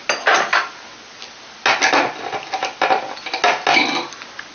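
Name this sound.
claw weight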